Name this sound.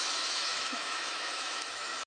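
steam locomotive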